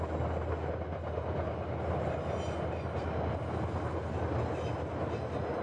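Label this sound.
passenger train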